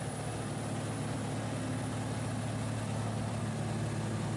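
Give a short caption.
A large engine running steadily under a broad rushing hiss.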